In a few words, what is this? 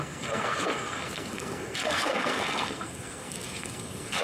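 water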